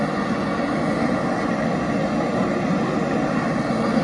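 Steady city street din: a continuous rumble of vehicle traffic, with no single event standing out.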